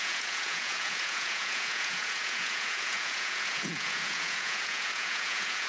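A large audience applauding steadily, with sustained clapping from many people in response to a line in a speech.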